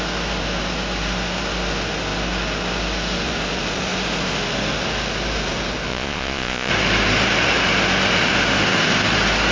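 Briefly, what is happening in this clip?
Heavy-machinery diesel engine running steadily with a low rumble and a steady hum.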